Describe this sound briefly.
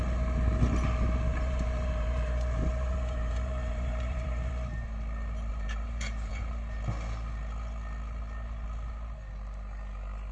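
Farm tractor's diesel engine running steadily under load while pulling a tillage harrow across a field.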